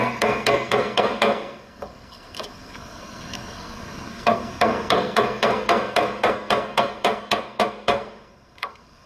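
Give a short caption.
Rapid hammer blows on a screwdriver, metal on metal, driving out the leaking tine-shaft seal of a Troy-Bilt tiller.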